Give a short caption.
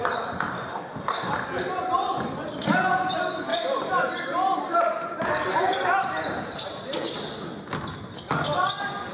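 Basketball being dribbled and bounced on a hardwood gym court during play, a run of short sharp bounces in a large gym, under people's voices.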